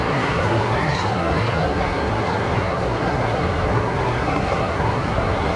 marseille, promenade louis braquier, harbour atmosphere
marseille at the sea, seagullss, a ship passing by hooting
soundmap international - social ambiences and topographic field recordings
France